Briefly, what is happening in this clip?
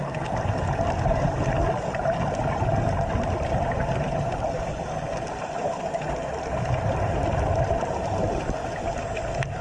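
Underwater ambient noise heard through a waterproof camera housing.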